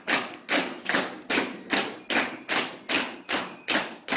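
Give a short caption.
A squad of soldiers marching in step on stone paving.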